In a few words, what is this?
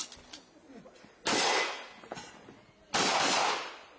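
handgun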